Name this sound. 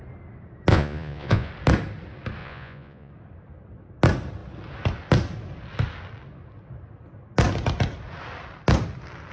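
fireworks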